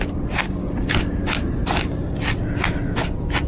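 A plastic spoon stirring loose chunky glitter and tiny glass beads in a clear plastic container. It makes short scraping, rattling strokes, about two or three a second, with one sharper click about two and a half seconds in.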